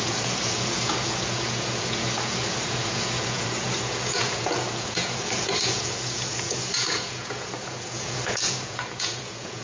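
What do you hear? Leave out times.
Beef chunks sautéing in a pot with a faint steady sizzle.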